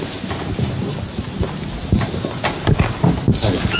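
A handheld microphone being picked up and handled: a run of low knocks and bumps, busiest in the second half, with a short ringing clink at the very end.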